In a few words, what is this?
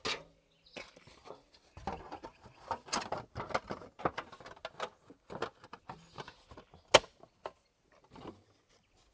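metal sheet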